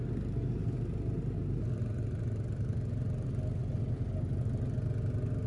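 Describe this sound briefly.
Small gasoline engine of a Tomorrowland Speedway ride car running at a steady drone while being driven along the track.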